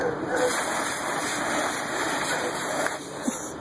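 Garden hose spraying water, a steady splattering hiss that tails off about three seconds in.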